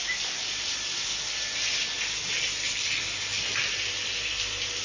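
Water from a hose spraying onto a concrete shed floor: a steady hiss and splash, with a faint steady hum underneath.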